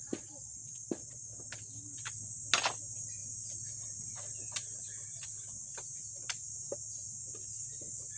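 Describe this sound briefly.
Steady, high-pitched chorus of insects, with scattered light clicks and knocks from handling the scooter while it is wiped down.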